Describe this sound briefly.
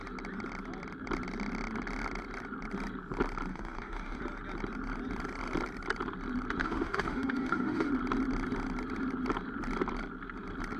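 Mountain bike being ridden on a trail: a steady rushing ride noise with frequent small clicks and rattles throughout.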